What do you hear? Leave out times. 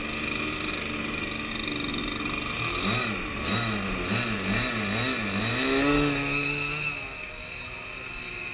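Motors and propellers of RC aerobatic profile planes hovering nose-up, their pitch rising and falling constantly as the throttles are worked to hold the hover. The sound is louder.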